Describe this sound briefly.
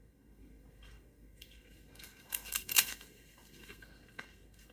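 Hands handling nylon exercise-band straps and their metal clips: rustling of the webbing and small metal clicks as a snap hook is worked onto a ring.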